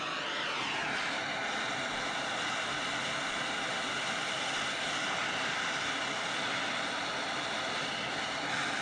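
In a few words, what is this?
gas torch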